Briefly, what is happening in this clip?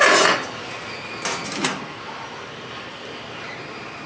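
Clanks and knocks of metal camp cookware being handled on a small wood-burning stick stove: the enamel coffee pot is lifted off and a metal pot-support ring set on the stove.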